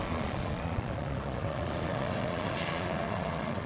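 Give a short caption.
Prevost motor coach's diesel engine and tyres as the bus pulls away and drives off, a steady rumble that slowly fades as it moves away.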